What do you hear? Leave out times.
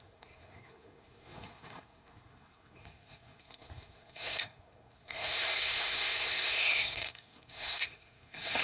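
Cordless drill spinning a dried corn cob inside a bolt-studded PVC pipe.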